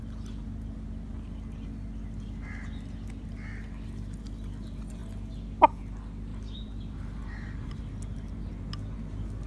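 Rooster pecking rice from a bowl: faint, scattered ticks of the beak, with one short, sharp, much louder sound about six seconds in, over a low steady hum.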